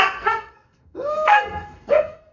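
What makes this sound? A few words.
dog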